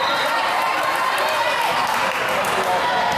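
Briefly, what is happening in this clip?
Sports-hall din during a volleyball match.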